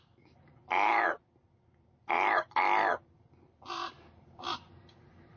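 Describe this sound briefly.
Large black corvid calling over and over at close range.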